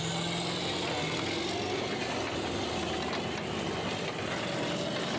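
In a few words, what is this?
tracked vehicle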